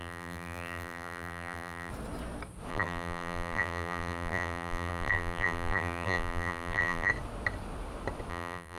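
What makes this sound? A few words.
dishes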